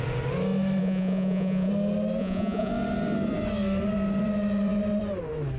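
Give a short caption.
FPV quadcopter's electric motors and propellers whining as heard by its onboard camera, the pitch rising and falling constantly with the throttle. A rough low rumble of rushing air runs underneath.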